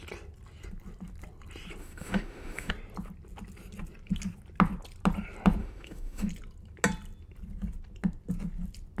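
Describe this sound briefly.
Close-miked chewing of spicy rice with melted Gouda cheese and egg, with wet mouth clicks, smacks and a little crunch, as in ASMR eating.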